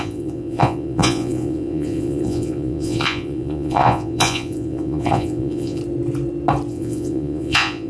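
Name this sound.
spoon and bowl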